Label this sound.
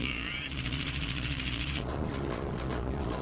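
engine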